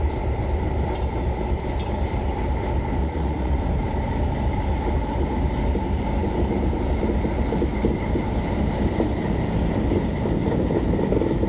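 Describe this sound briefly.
An Alco RS-18u locomotive's 12-cylinder Alco 251B diesel engine working as it pulls a freight train past, its low rumble growing louder as the locomotive nears.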